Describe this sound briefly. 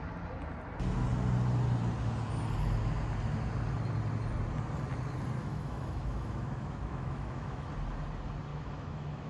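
Street traffic.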